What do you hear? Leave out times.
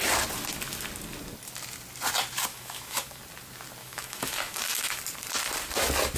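Crunchy green slime being stretched, folded and squeezed by hand, giving off irregular crackles, crunches and sizzles.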